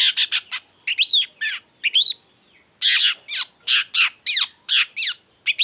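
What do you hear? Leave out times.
A long-tailed shrike singing: runs of quick, short chattering notes broken by brief pauses.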